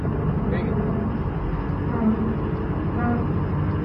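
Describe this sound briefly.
A pickup truck idling with a steady low hum while it backs slowly under a fifth-wheel trailer.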